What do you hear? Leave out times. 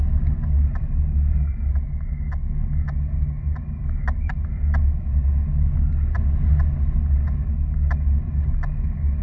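Wind rushing over an action camera's microphone in paraglider flight: a loud, steady low rumble with scattered clicks. A thin high tone runs through it, slowly wavering and dipping in pitch.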